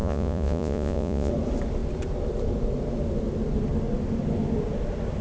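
A steady low rumble, with the light footfalls of a runner on the boardwalk ticking over it for the first two or three seconds and then dying away as the runner moves off.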